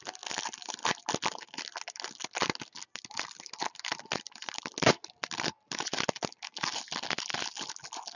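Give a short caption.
Foil wrapper of a 2014 Museum Collection football card pack being torn open and crinkled by hand.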